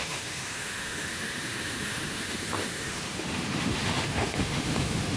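Bacon sizzling as it fries in a pan on a gas camping stove, a steady hiss, with a single knock about two and a half seconds in.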